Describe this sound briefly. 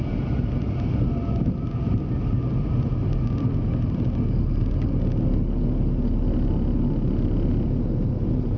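Cessna TR182's engine and three-blade propeller running at low power with wind rushing past, through the landing flare and rollout.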